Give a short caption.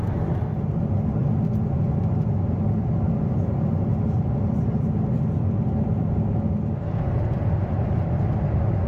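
Steady low cabin noise of a Boeing 747-8 airliner in flight, jet engines and airflow heard from inside the cabin. Its brightness changes abruptly a few times.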